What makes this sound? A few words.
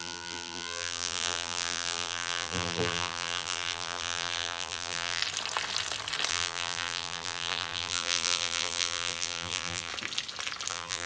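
frying food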